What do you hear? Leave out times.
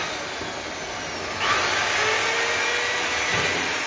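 Corded electric drill boring holes into a kitchen cabinet's back panel to treat it for termites.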